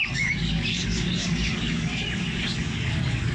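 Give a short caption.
Many caged birds, budgerigars among them, chirping and chattering steadily.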